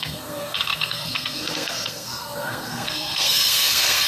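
A few light clicks, then about a second of steady hiss from an aerosol anti-rust spray can sprayed through its straw near the end.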